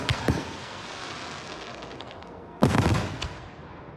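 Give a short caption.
Aerial firework shells bursting.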